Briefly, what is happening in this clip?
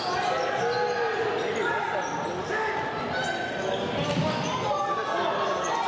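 Sounds of a basketball game in a large gym: voices of players and spectators calling out, with a basketball bouncing on the hardwood court.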